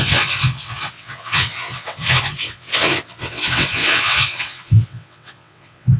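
Foil trading-card pack wrappers crinkling as the packs are torn open and handled, in a run of crackly rustles with a few sharper rips, stopping about five seconds in.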